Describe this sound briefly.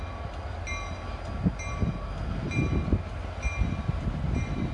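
Utah Railway EMD GP38-3 diesel locomotive hauling a freight train as it approaches; its low engine rumble grows steadily louder. A bell rings at an even pace throughout.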